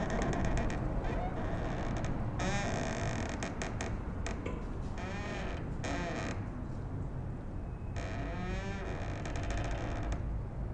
Antalgė, Lithuania, abandoned school entrance door
abandoned school: entrance door swaying in the wind
Utenos rajono savivaldybė, Utenos apskritis, Lietuva, 24 February 2020, 15:55